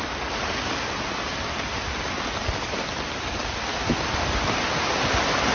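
Rain pouring down on a silnylon tarp shelter overhead, a steady patter that grows louder over the last couple of seconds.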